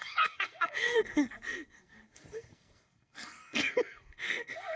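Women laughing and squealing in high, bursting voices in the first second. After a short lull there is a sudden loud cry just before four seconds in, then more laughter.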